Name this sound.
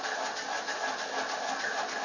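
steam engine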